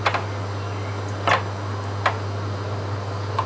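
Scattered light clicks and taps, the loudest about one and a half seconds in, as egg-coated chicken drumsticks are turned over by hand in a stainless steel tray of beaten egg.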